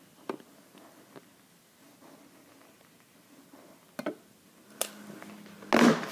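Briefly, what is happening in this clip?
A handheld lighter being used to light a row of shot glasses: a few faint, scattered clicks and handling sounds over quiet room tone.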